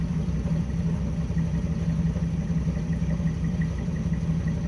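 Late-1960s GMC pickup truck's engine idling steadily, a low, even exhaust rumble.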